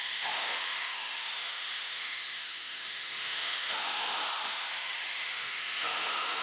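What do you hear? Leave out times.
Makita 3/4-inch hammer drill's motor running at speed.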